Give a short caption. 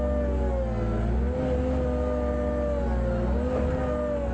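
JCB 135 skid steer loader's diesel engine heard from inside the cab.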